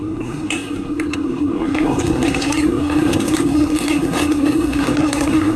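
A steady low hum with faint scattered clicks, and a sharper click about half a second in.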